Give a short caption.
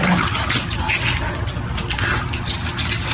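Two small dogs scuffling on a concrete pool deck: faint, irregular clicks and scrapes of paws.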